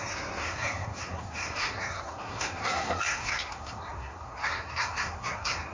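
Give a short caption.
Crows cawing: many short, harsh calls in quick runs.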